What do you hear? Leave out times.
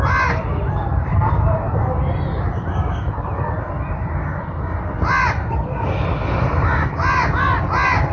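Crows cawing in short calls.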